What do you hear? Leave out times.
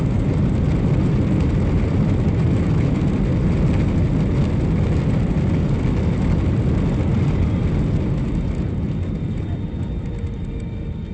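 Jet airliner's engines and rushing noise heard from inside the cabin during the landing rollout.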